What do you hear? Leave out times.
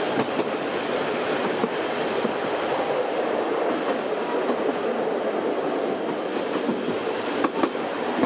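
Coaches of a 750 mm narrow-gauge steam train running along the track, heard from inside a carriage: a steady rolling rattle with frequent irregular clicks from the wheels on the rails.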